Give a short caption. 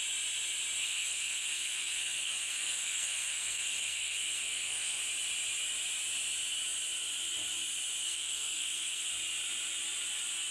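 Robotic plasma torch cutting a steel pipe: a loud, steady, high-pitched hiss.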